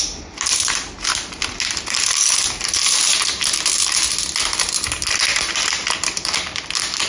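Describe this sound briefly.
A clear plastic candy bag crinkling on and off as it is handled and pulled from a plastic candy-toy tube.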